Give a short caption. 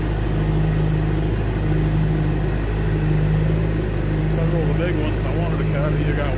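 Log skidder's diesel engine running steadily as the machine drives, heard from the operator's seat.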